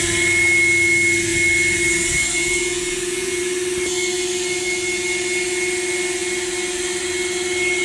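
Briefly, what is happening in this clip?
Several Numatic Henry and Hetty vacuum cleaners running together with a loud, steady whine.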